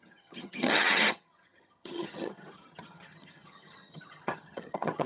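Workshop sounds: one loud burst about a second in, then a run of light knocks and clicks, sharpest near the end.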